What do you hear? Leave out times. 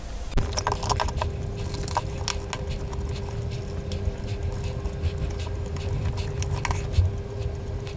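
Scattered light clicks, taps and rattles of plastic and small parts being handled as the circuit board is lifted out of an analog multimeter's plastic case, over a faint steady hum.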